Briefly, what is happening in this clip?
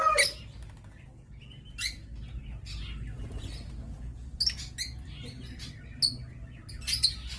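Flock of lovebirds chirping: many short, shrill chirps scattered through.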